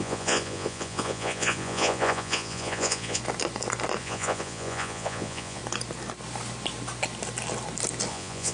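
Close-miked chewing of a mouthful of natto rice: a steady run of soft, irregular wet clicks and smacks from the mouth. A steady low hum sits underneath.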